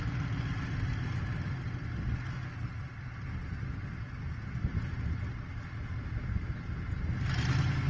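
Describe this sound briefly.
Ford pickup truck's engine revving hard under load as it tries to drive through deep grass.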